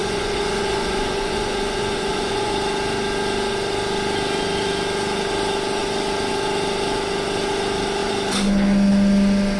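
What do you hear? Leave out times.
Hydraulic waste-paper baling press running: its motor and hydraulic pump hum steadily, the tone shifting as the control levers are worked and the pump takes up load.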